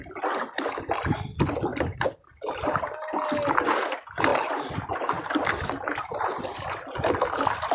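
Sea water slapping and splashing against the hull of a small open boat rocking on choppy water. The sound comes and goes unevenly, with a short faint squeak about three seconds in.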